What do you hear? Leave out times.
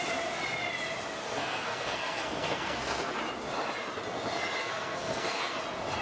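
Double-stack intermodal container train passing close at speed: a steady loud rush of wheels and cars with a rhythmic clatter of wheels on the rails, and a steady ringing tone from the wheels running through it.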